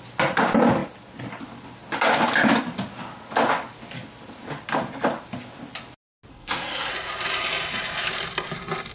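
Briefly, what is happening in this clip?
Irregular clicks, knocks and scrapes of small hard objects on a wooden tabletop.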